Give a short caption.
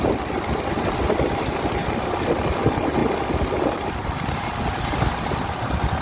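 Wind buffeting the microphone of a moving vehicle: a steady low rumble of wind and road noise.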